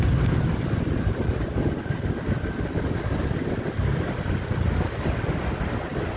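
Wind buffeting the microphone on a moving motorbike, with the rumble of the motorbike's engine and surrounding street traffic underneath. The sound is steady, easing slightly in loudness after about a second.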